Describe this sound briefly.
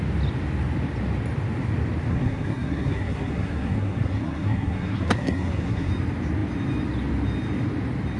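Steady low outdoor rumble.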